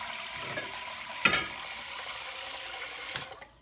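Kitchen tap running water into a metal pot in a stainless-steel sink, a steady rush, with one sharp clank about one and a half seconds in. The flow stops shortly before the end as the tap is shut off.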